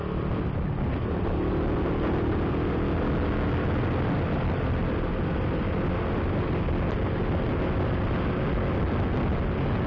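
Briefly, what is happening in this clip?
Rusi Bantul motorcycle riding along at road speed, its engine running with a slowly rising and falling pitch under heavy wind noise on an action camera's built-in microphone.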